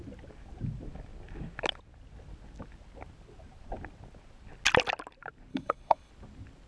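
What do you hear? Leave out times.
Sea water sloshing and gurgling against a boat's hull, heard from a camera just under the surface, with irregular sharp splashes and knocks.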